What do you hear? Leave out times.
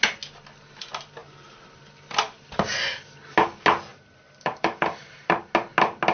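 A metal spoon clinking and scraping against an electric hand mixer's wire beaters to clear cake batter off them. It starts with scattered clinks and a couple of short scrapes.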